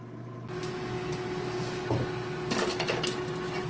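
Power AirFryer XL running mid-cycle at 350 degrees: its fan makes a steady airy noise with a low hum, coming in under a second in. A few light clicks sound about two and three seconds in.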